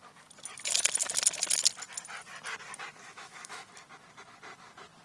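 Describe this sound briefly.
Large dog panting rapidly, close up.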